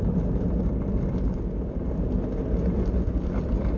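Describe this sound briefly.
Wind rushing over the onboard camera's microphone and wheels rumbling on asphalt as an engineless soapbox car coasts downhill.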